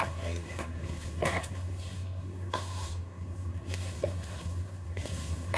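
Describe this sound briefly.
A hand squishing and kneading mushroom pieces into a stiff flour-and-spice batter in a plastic bowl, with a few sharp clicks scattered through, over a steady low hum.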